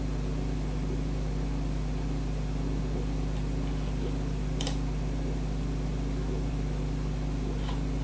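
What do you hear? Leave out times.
Steady hum of an old desktop computer's fans and drives.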